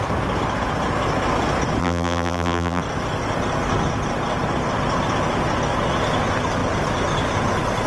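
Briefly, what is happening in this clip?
A 1999 Peterbilt 377 semi truck's Detroit Diesel Series 60 12.7-litre inline-six diesel running steadily.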